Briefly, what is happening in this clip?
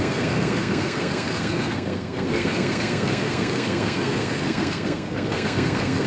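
Freight cars rolling past close by, their steel wheels clattering over rail joints and switches. The sound is loud and dense.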